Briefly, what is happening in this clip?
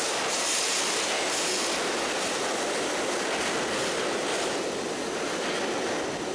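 New York City Subway 7 train pulling out of the station and running into the tunnel: a steady, loud rumble of the cars with wheels clattering over the rail joints.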